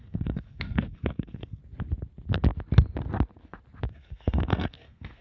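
Handling noise: irregular knocks, bumps and rubbing against the recording phone's microphone.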